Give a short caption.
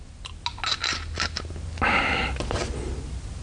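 Light metallic clicks and a short scrape as an FX airgun regulator is handled and slid into the aluminium test sleeve of a regulator tester.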